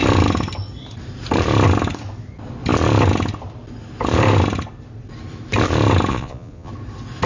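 Homemade two-stroke engine converted from a refrigerator compressor running roughly, surging in about six loud bursts a second and a half apart with weaker firing in between. The rough running comes from being slightly flooded with too much hand-squirted fuel.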